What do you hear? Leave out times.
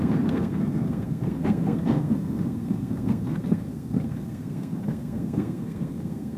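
Cabin rumble of an airliner rolling on the runway after touchdown, a steady low noise that slowly fades as the aircraft slows.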